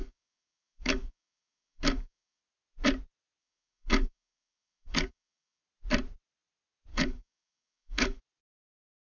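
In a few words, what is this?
clock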